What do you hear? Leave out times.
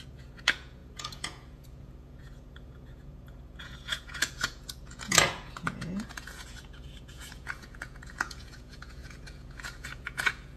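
Small cardboard and paper cosmetics packaging being opened by hand: scattered sharp clicks, scrapes and rustles.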